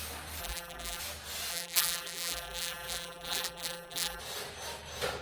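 Rough, rasping rubbing against gypsum ceiling board, swelling and fading in strokes, like hand sanding or scraping. There is a sharp knock about two seconds in and a louder one near the end, over a steady low hum.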